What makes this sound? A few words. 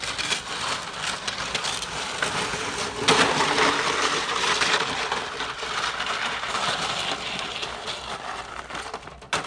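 sled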